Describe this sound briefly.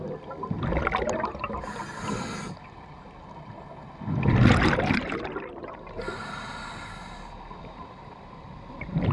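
Scuba diver breathing through a regulator underwater: a short hissing inhale.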